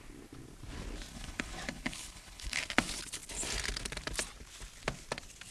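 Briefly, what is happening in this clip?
European bison moving in snow right beside the camera: hooves crunching and stepping, with irregular knocks and thumps close to the microphone.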